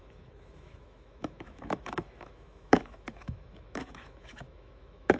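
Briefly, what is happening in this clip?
Hard plastic clicks and knocks in irregular clusters as the white plastic sorting trays of a yellow Lego Education storage bin are handled, lifted out and set down.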